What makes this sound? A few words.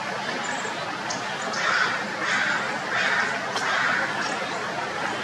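bird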